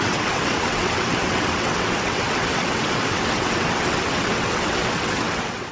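Creek water rushing and churning steadily past banks of snow and ice, fading out near the end.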